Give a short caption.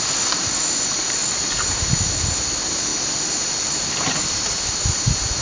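Steady high-pitched chirring of insects, with irregular low thumps and rumbles close by.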